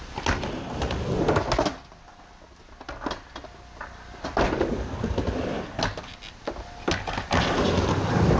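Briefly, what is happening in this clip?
Skateboard riding a mini ramp: the wheels roll back and forth under many sharp clacks and thuds from the board and trucks hitting the ramp's coping and deck.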